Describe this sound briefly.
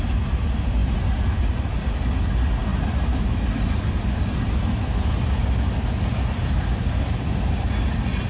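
Freight cars of a passing manifest train rolling over the rails: a loud, steady rumble of wheels on track.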